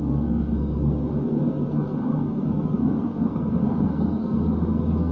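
A steady low rumble with a faint hiss above it, without speech.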